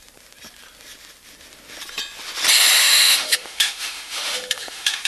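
A small camping gas stove being screwed onto a gas canister: metal clicks and scrapes, with a brief loud hiss of gas about three seconds in as the burner seats on the canister valve.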